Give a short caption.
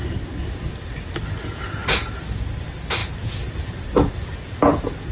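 Small parts and tools being handled.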